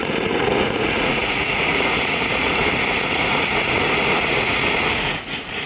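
MIG welding arc on aluminum with heavy 1/16-inch 5356 wire. It starts just after the beginning, runs as a steady crunchy crackle and cuts off near the end. The crunchy sound and heavy spatter are the sign of too much wire feed for the voltage: the arc is not getting enough voltage for the thick wire.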